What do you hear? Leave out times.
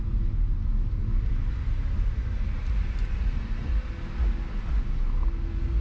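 Car on the move: a loud, steady low rumble of engine and road noise.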